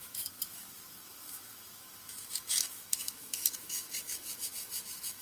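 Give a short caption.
Small hand file rasping against the edge of a die-cast metal toy car body in quick, short, faint strokes.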